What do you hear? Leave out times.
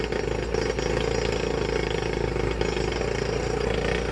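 Crawler-mounted rock drill rig running steadily as it drills into a rock slope.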